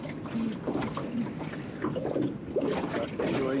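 Indistinct, low talking in short phrases between people in a small boat, louder toward the end, over a steady background hiss.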